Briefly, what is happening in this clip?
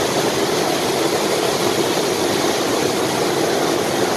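Water pouring over and through the wooden gates of a canal lock into the chamber: a steady rushing.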